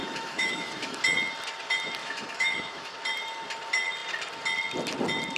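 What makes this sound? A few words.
locomotive bell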